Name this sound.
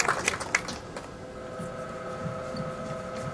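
applause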